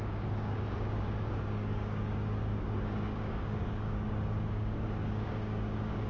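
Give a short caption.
MG Midget Mk3's four-cylinder engine running at a steady cruise, with road and wind noise; the engine note shifts slightly in pitch a few times.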